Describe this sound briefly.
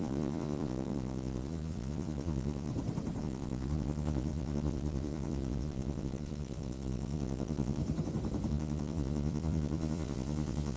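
Helicopter running steadily with its rotor and engine loud, heard from the open cabin door as it comes in to land.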